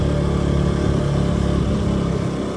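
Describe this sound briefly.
KTM RC sport bike's single-cylinder engine running steadily as it is ridden slowly.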